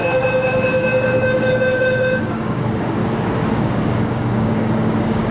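Interior running noise of an MTR Tung Chung line K-train carriage, a steady rumble. A steady high tone with several overtones cuts off about two and a half seconds in.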